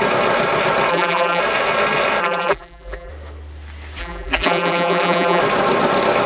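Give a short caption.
Milling machine running with an end mill cutting the flats of a small square-headed pin held in a 5C collet on a dividing head. The steady machining comes in four spells broken by three short pauses with a few light clicks, where the work is turned to the next flat.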